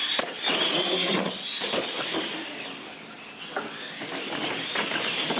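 Two radio-controlled monster trucks launch together and race across a concrete floor, their electric motors giving a high steady whine over the rumble of tyres, with several sharp knocks as they run over ramps.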